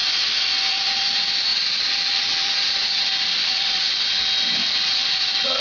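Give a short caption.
Small antweight combat robot's spinning weapon shell running at speed: a steady high whir with a steady whine held through.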